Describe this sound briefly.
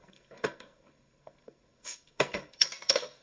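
A hand-held bottle opener prying the metal cap off a glass cider bottle: scattered clinks and knocks of metal on glass.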